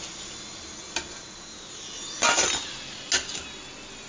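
Hot frying oil sizzling faintly while a perforated steel ladle lifts the fried pastries out and clinks against the metal vessels three times. The clink about halfway through is the loudest and rings briefly.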